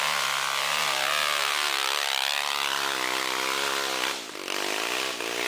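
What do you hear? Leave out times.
Dirt bike engine revving hard up close while climbing a steep dirt trail, its pitch rising and falling with the throttle.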